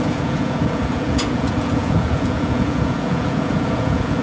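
Steady low hum of a pellet smoker running, with a couple of short metallic clicks as a rack of ribs is hooked onto the smoker's grate, the clearest about one and a half seconds in.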